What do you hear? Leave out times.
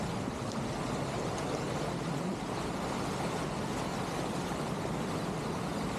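Niagara Falls: a vast volume of water pouring over the brink close by, a loud, steady, deep rush with no break.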